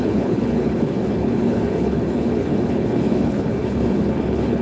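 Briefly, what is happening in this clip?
Steady engine drone of a small passenger plane in flight, heard inside the cabin: an even, unchanging low hum with faint steady whines above it.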